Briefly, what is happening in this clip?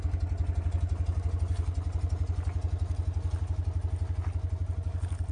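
1969 BMW R60/2's flat-twin engine idling steadily just after a cold start. Late on it gets louder and the revs rise and fall several times.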